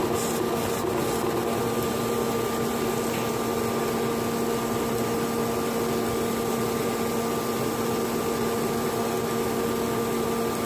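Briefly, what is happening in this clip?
A steady mechanical hum with a hiss runs throughout.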